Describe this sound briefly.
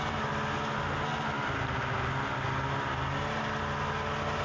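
Polaris snowmobile engine running steadily while the sled travels over snow, its pitch shifting a little a few times as the throttle changes.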